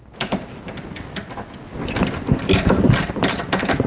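Hand screwdriver with a T10 security Torx bit backing screws out of a DeWalt 12V NiCad battery pack's plastic case: a run of small clicks and ticks that grows louder about halfway through.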